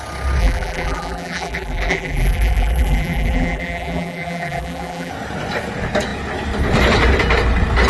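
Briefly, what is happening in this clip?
A heavy vehicle's engine running steadily during apple-bin loading.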